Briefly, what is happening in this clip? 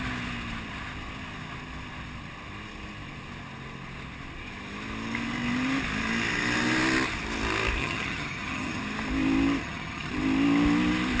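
KTM enduro dirt bike's engine heard from on the bike while riding a gravel track, its pitch rising and falling again and again as the rider opens and closes the throttle, over a steady rushing noise.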